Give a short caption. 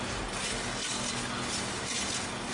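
Electric deli meat slicer running with a steady hum while slicing porchetta.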